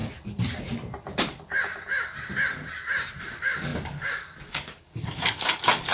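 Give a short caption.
Steller's jay calling.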